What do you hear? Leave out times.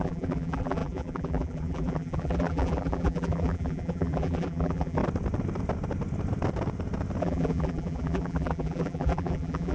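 Cruiser motorcycle engine running steadily at road speed, with wind rushing over the handlebar-mounted microphone.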